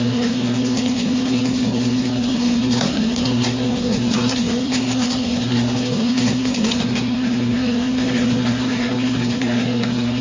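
A steady low hum with a few faint soft ticks and scrapes as a dull kitchen knife saws through a slab of soft slider rolls.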